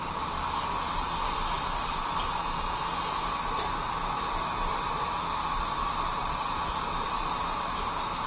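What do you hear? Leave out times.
Air blowing from a nozzle over a laptop circuit board.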